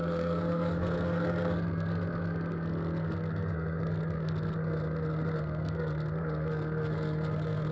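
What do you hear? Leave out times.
Vehicle engine running at a steady speed while driving on a wet road at night.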